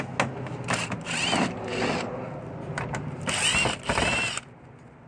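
Cordless drill-driver backing screws out of a car's plastic undercover in several short bursts of well under a second, its motor whine rising and falling with each run. A sharp click comes just before the first.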